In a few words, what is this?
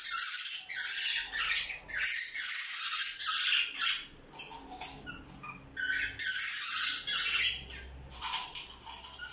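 oriole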